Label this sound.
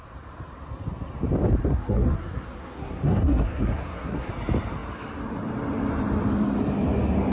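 vehicle engine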